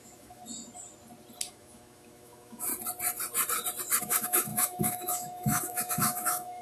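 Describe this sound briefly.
Paintbrush scrubbing quickly against a porcelain cup while blending paint.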